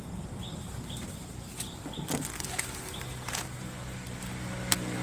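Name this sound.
vehicle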